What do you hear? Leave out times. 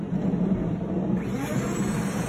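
Drive motor and rollers turning a large foam dome with a steady mechanical running noise.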